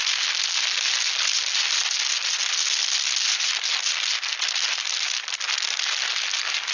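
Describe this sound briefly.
Wind rushing over the microphone of a camera riding on a fast-moving electric unicycle: a faint, steady, crackly hiss with no low end.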